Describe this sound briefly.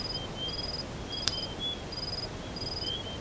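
Night ambience of crickets chirping in a steady, even rhythm.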